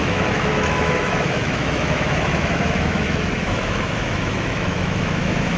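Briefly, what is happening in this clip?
Cars driving slowly through a flooded street in heavy rain: engines running under a steady hiss of water and rain.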